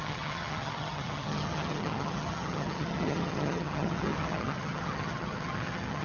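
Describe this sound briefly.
Box truck's engine idling.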